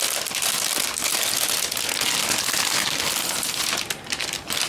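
Thin clear plastic bag holding plastic model-kit sprues crinkling and crackling as it is opened and handled, easing off near the end.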